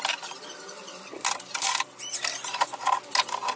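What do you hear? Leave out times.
Irregular sharp clicks and light knocks, scattered and uneven.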